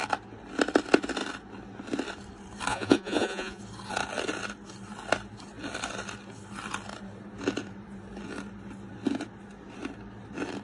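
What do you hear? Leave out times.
Close-miked chewing of lumps of charcoal.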